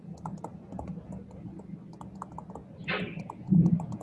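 Light, irregular clicks and taps of a stylus writing on a tablet screen. A short hiss comes about three seconds in, and a soft low thump, the loudest sound, comes just before the end.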